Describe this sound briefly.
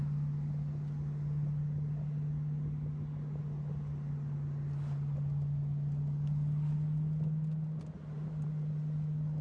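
A car engine running, heard from inside the cabin, its low note creeping up as the car gains speed and dropping back a few times, with road and wind noise.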